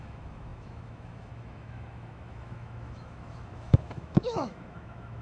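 A football kicked hard, then a second thud about half a second later as the goalkeeper stops it in a dive, followed at once by a short cry falling in pitch. A steady low hum runs underneath.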